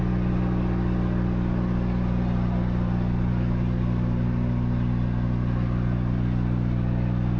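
A large engine idling, a low, even drone that holds steady throughout.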